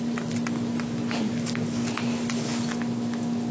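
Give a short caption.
Scattered soft clicks and smacks of a two-week-old puppy's mouth as it roots and sucks at fingers looking for milk, over a steady low hum.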